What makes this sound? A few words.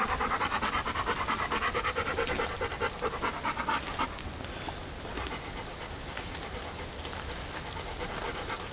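dog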